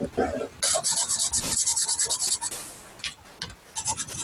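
Felt-tip marker scratching on sketchbook paper, faint. A quick run of back-and-forth strokes about a second in fills in a dark triangle, followed by a few lighter strokes.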